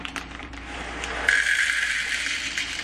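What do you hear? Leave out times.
Dried popcorn kernels being poured.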